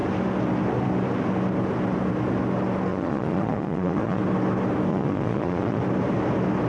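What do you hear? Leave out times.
Medina-class water-jet lifeboat running at speed: a steady low engine hum under the rushing hiss of hull and spray through the waves.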